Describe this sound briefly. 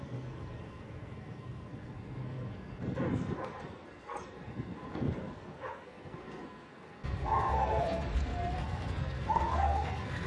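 Street ambience with a low, steady hum of motor traffic and a few knocks.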